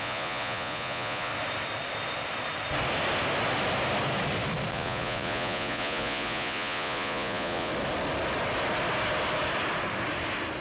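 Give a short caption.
Shockwave jet truck's three jet engines running at the starting line with a loud, steady high whine.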